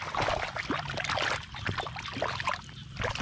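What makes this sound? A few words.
water splashing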